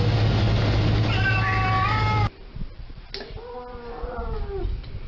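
Two cats meowing. First a short meow about one and a half seconds in. Then, after a cut, a tabby cat held for a claw trim gives a longer, drawn-out complaining meow that rises and falls in pitch.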